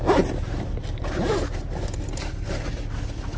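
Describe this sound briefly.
Backpack being handled and zipped, with rustling, fabric scrapes and sharp clicks, over the low hum of a car engine running.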